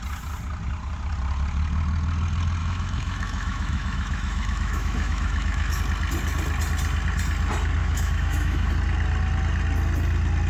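GE 50-ton diesel switcher's engines running as it pulls slowly along the yard track, growing steadily louder as it comes closer. There is one sharp knock about seven seconds in.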